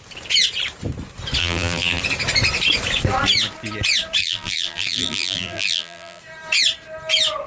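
Aviary budgerigars chattering: many short, sharp squawks that sweep down in pitch, repeated rapidly. A steady tone runs underneath from about the middle until just before the end.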